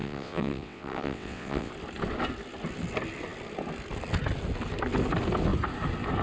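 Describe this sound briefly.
Mountain bike being ridden over rough ground: wind buffeting the microphone over tyre noise, with frequent knocks and rattles from the bike.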